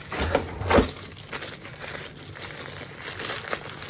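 Paper wrapping crinkling and rustling as a microphone is pulled out of it by hand, with a knock about a second in.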